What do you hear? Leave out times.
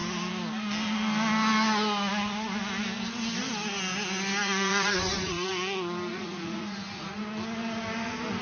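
Several 50cc two-stroke motocross motorcycles revving hard, their high buzzing pitch climbing and dropping repeatedly as they accelerate and back off, over a steady low hum.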